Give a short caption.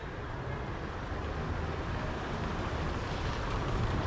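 A car driving slowly up a narrow stone-paved street and passing close by.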